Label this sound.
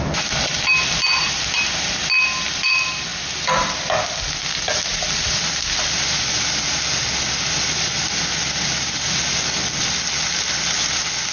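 frying food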